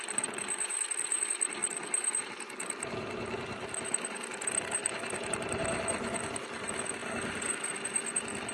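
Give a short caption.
Ultrasonic satin-ribbon label cutting machine running, feeding and cutting ribbon into care labels that drop onto its conveyor belt: a steady mechanical running noise.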